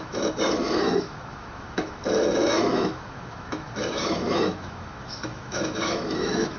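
Steel head of a survival shovel scraping across the coarse side of a sharpening stone in repeated rasping strokes, about one every second and a half, as the blade is turned to sharpen its rounded edge.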